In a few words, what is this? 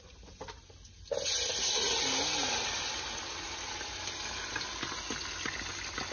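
frying food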